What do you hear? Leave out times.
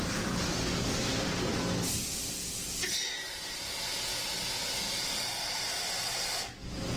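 Toshiba BTD13 CNC horizontal boring mill in operation: a steady hissing machine noise.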